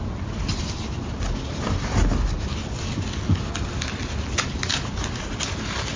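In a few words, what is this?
paper wrapping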